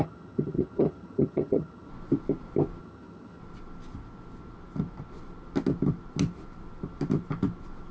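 Light, irregular taps and clicks in short runs, with a pause in the middle, over a faint steady high hum.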